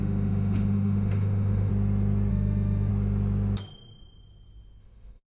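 A steady low electrical hum for about four seconds, then a single bright bell-like ding that rings out and fades.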